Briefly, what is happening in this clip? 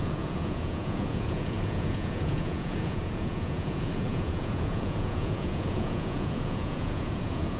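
Steady low running noise of a Walt Disney World Mark VI monorail heard from inside the cabin as it travels along the beam: its rubber tyres on the concrete beam and its drive motors make an even drone with no break.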